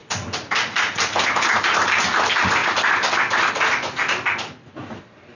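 Audience applauding: many hands clapping for about five seconds, then dying away.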